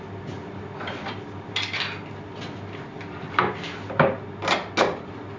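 Steel pipe clamps clanking as they are set across a glued-up wooden panel and their jaws slid along the pipes: a scraping clatter about one and a half seconds in, then four sharp metallic knocks close together near the end.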